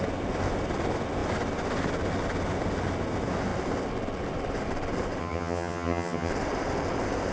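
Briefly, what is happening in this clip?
Honda Biz 105 step-through motorcycle cruising at steady speed, heard from behind its windscreen: the single-cylinder four-stroke engine holds a steady low hum under an even rush of wind and road noise.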